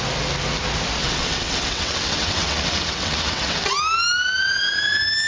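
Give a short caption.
Fire engine sirens: a fast warbling siren.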